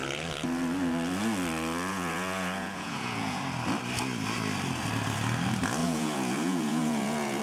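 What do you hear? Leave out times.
Motocross dirt bike engines revving up and dropping off again and again as they ride the track, the pitch climbing and falling in several surges.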